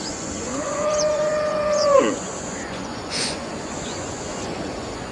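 A cow mooing once: a single drawn-out call of about a second and a half, rising at the start and dropping away at the end, with a few faint bird chirps around it.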